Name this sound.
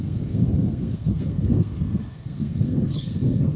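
bird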